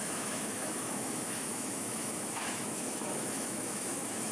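2 kW CNC laser cutter cutting 3 mm mild steel sheet: a steady hiss from the cutting head and machine, with a brief louder burst about two and a half seconds in and a smaller one just after.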